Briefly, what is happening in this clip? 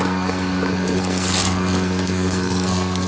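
Axial SCX6 1/6-scale RC rock crawler's motor and drivetrain with a steady low hum as it crawls, with scattered clicks, knocks and scrapes of the tyres and chassis on rock.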